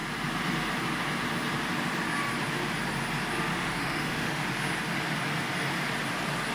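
Steady machinery noise in a machine shop: an even rumble and hiss with no distinct rhythm. It cuts out for a moment just after the start and swells back within about a second.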